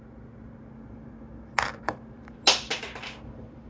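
Handling noise: a few sharp clicks and light knocks, two at about two seconds in and a quick cluster a second later, over a faint steady hum.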